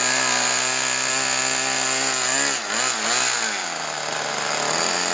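Small engine of a radio-controlled model Tucano aircraft running on the ground. About two and a half seconds in, its pitch dips and wavers several times over roughly a second, then settles to a lower, steady idle.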